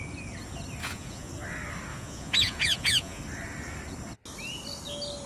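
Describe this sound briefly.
Birds calling: about six bursts of short, harsh calls, each a quick run of several notes, stand out over softer bird calls. A steady high hiss runs underneath.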